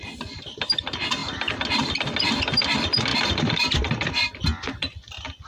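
Metallic clicking and rattling from hands and tools working on a Nayab SD 20 hp diesel engine. It is dense for a few seconds, then thins to scattered clicks, with a faint low regular thudding underneath.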